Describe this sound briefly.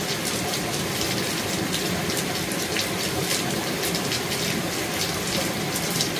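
Steady rain falling, a continuous hiss made of many small drop impacts.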